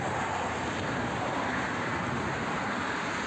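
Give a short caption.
A passing vehicle.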